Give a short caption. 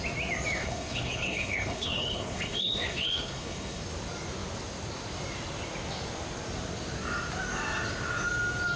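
Trilling shrike-babbler singing.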